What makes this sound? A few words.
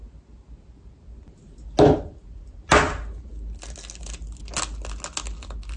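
eggshell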